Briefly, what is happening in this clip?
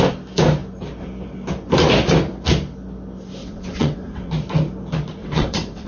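A cart drawer being slid in and out on metal side slides, giving repeated knocks and short sliding rattles as it is pushed shut and pulled open to test its fit.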